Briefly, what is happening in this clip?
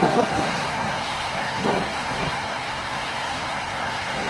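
Ford eight-cylinder gasoline engine of a 1973 Ford 850 grain truck idling steadily.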